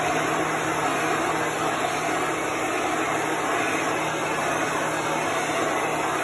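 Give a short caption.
Handheld heat gun blowing hot air over a freshly painted wooden board to dry the paint: a steady rush of air over a low motor hum.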